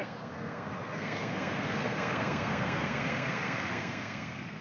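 Heavy shore-break wave crashing on the beach: a rush of surf that swells, peaks about halfway through and fades away. A few short pitched notes sound near the start.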